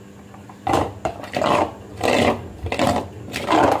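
A spoon stirring thick gram-flour and flour batter in a hammered steel bowl, making wet swishing strokes against the metal, about six of them after a near-silent first second.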